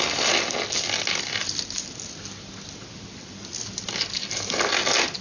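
Beaded jewelry being handled: small beads and chain clicking lightly against each other, with soft rustling. It comes in two spells, one at the start and another from about four to five seconds in.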